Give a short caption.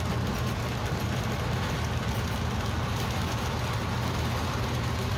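O gauge model freight train rolling past: a steady rumble and hum of metal wheels running on the rails, with no let-up as the cars go by.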